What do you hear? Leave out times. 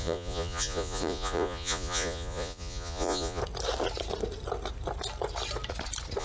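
Close-miked eating of spicy rice noodles.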